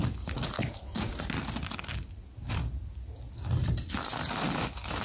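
Footsteps on snow and icy ground, a few steps a second, pausing about halfway and then picking up again with more scuffing near the end.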